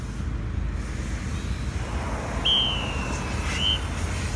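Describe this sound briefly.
A marching-band whistle count-off: one long blast that sags slightly in pitch.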